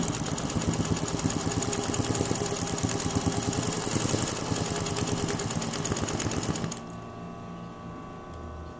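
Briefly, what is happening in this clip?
Sewing machine running fast in free-motion embroidery, a steady rapid stitching.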